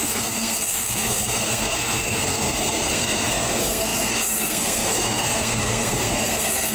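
Amtrak Auto Train's bilevel Superliner passenger cars passing close at speed: a steady, loud rush of steel wheels on the rails.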